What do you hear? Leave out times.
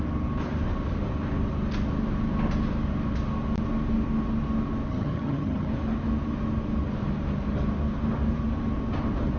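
Subway train running: a steady low rumble with a thin constant whine above it and scattered light clicks.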